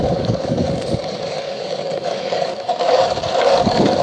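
Longboard wheels rolling over rough, cracked asphalt: a steady rolling drone with a few small knocks.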